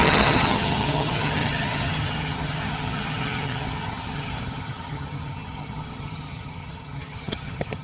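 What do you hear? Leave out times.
A road vehicle passing on a wet road.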